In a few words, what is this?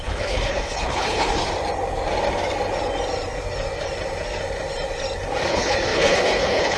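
RC loader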